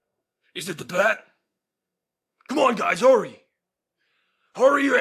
Speech > Solo speech
Henchman #8 Voice Lines
combat, enemy, fighting, gasp, punch, thug